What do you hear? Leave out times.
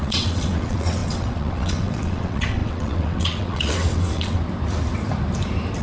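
Close-up eating sounds: wet chewing, squelches and scattered sharp lip smacks as two people eat a beef bone-marrow soup with rice by hand, over a steady low hum.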